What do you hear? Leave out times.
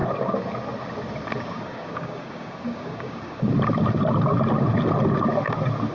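Scuba diver breathing underwater through a regulator.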